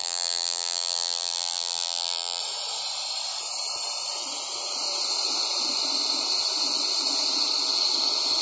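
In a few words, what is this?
model steam locomotive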